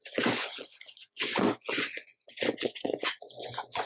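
Plastic bag crinkling and thin cardboard scraping as a wrapped power brick is tugged at inside a snug box, in short irregular rustles with one louder crinkle about one and a half seconds in.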